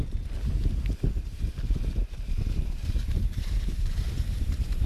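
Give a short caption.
Wind buffeting the microphone and tyres rumbling over a dirt trail as a mountain bike descends at speed, a loud, rough, steady roar.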